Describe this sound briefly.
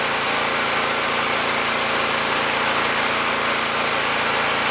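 Small 6.5 hp engine running steadily and loudly, driving a portable chain-hammer rock crusher that is pulverizing quartz into powder.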